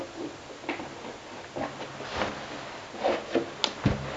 Soundscapes > Urban
Old recording, made probably with phone, during one of many 2015's car rides. Some highlights: #0:00 Dressing up #0:50 Leaving #1:55 Elevator #2:40 Going to car #3:50 Ride
ride, car, engine